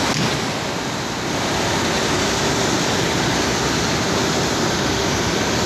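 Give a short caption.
Large axial fans of a corn dryer tower running, a steady rushing whir with a faint low hum.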